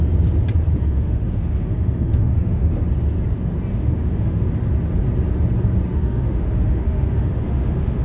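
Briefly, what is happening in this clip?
Car driving, heard from inside the cabin: a steady low road and engine rumble, with a few faint clicks.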